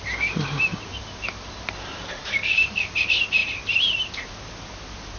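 Domestic canary giving a few short chirps, then a quick run of twittering chirps for about two seconds.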